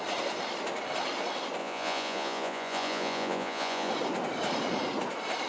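A long passenger train's coaches rushing past at speed close by, a steady rumble and rush with a regular clickety-clack of the wheels over the rail joints.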